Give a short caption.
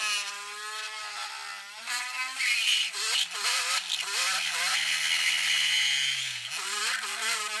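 Handheld electric rotary tool cutting through a hard plastic car body shell. Its motor whine keeps dipping in pitch and recovering as the bit bites into the plastic and is eased off, over a gritty cutting hiss.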